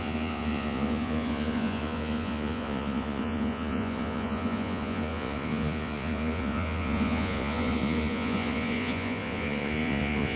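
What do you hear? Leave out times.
Hyundai Robex 215 crawler excavator working under load: its diesel engine and hydraulics give a steady low hum, with a higher whine that drifts up and down as it digs mud and swings a bucketful over to a dump truck.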